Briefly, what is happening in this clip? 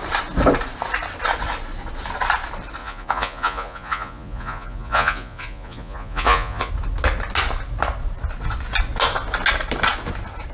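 Irregular clicks, taps and scrapes of a Kodak FunSaver disposable camera's plastic body being taken apart by hand: the battery pulled, screws turned out with a precision screwdriver and the shell pried open.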